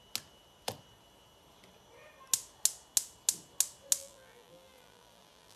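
Sharp clicks: two single clicks, then a quick even run of six, about three a second.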